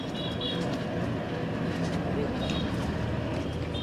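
City street traffic heard from a moving vehicle: a steady rumble and hiss of engines and tyres. Short high beeps sound three times in the first second and once more about two-thirds through.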